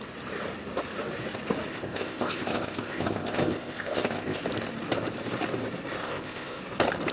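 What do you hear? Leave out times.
Scraping and rustling of cloth and body dragging over stone paving as a man army-crawls forward on his belly, with many small irregular clicks and crackles.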